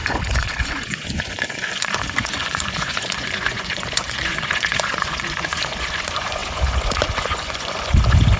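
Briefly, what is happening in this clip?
Hot oil sizzling as battered food deep-fries in a cast-iron Dutch oven over a wood fire, with small crackles and pops.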